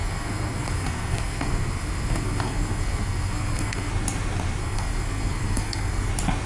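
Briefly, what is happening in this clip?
Computer mouse clicking repeatedly at irregular intervals, sharp single clicks, over a steady low hum of microphone noise.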